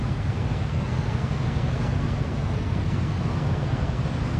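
Steady outdoor wind and sea noise on a ship's side, with a constant low rumble underneath.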